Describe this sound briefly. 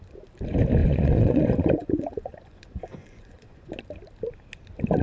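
Scuba diver breathing through a regulator underwater.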